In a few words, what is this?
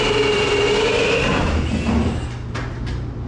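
cordless drill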